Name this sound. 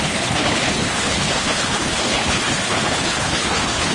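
waterfall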